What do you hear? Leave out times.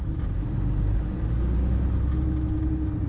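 Volvo FM 340 truck's diesel engine running while driving, heard inside the cab as a steady low rumble.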